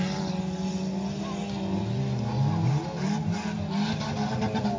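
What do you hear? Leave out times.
Engines of several small stock cars racing on a dirt track, revving up and dropping back as they take a bend and accelerate away. Their notes overlap and rise and fall in pitch throughout.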